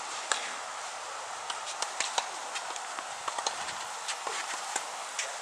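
Steady outdoor hiss of an open tennis court, with scattered short, sharp clicks and taps. Two louder ones come about half a second in, and many faint ones follow.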